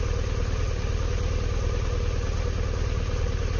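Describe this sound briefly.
A vehicle engine idling steadily: an even low hum with no revving.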